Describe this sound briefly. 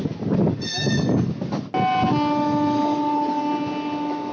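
Suburban electric train running on the rails.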